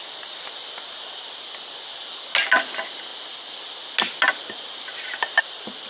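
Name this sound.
bamboo chopping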